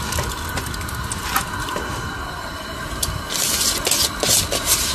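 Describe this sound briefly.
Scattered light clicks and taps from a collapsible plastic colander being handled as rinsed rice is tipped from it into a pot, over a steady low rumble.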